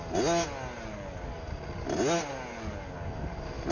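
KTM 50 single-cylinder two-stroke mini motocross bike engine revving up sharply three times, a little under two seconds apart, the pitch sliding down between each burst as the throttle is rolled off.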